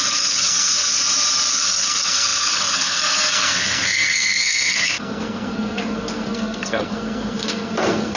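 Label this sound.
bandsaw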